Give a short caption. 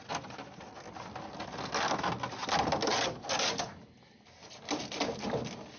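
Polystyrene insulation sheet being forced out of a stainless steel incubator cabinet: irregular scraping and creaking of the foam against the walls, with several sharp knocks.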